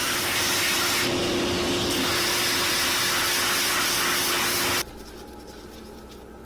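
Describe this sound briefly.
Shoe-finishing machine running steadily with a loud hiss and a faint hum while a leather midsole is sanded on its drum.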